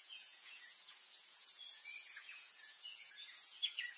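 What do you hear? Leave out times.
Steady high-pitched chorus of insects, with short bird chirps and calls scattered throughout.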